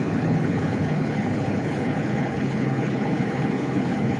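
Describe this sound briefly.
Freight train cars rolling steadily past on the rails, an even rumbling noise with a low hum under it.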